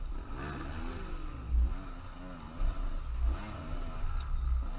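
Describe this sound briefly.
Enduro motorcycle engine revving up and down in short bursts while the bike works over rocks. The pitch rises and falls throughout, with wind buffeting the microphone.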